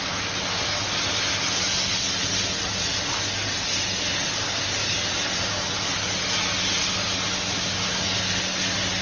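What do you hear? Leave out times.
Cryonic carbon dioxide cryotherapy spray gun hissing steadily as it jets −78 °C carbon dioxide onto the skin to chill it rapidly, with a faint low steady hum underneath.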